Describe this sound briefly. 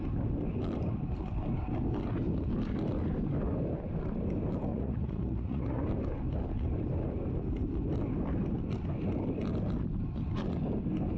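Wind buffeting an action camera's microphone on a moving road bike, a heavy, fluctuating rush mixed with tyre rumble on the asphalt runway.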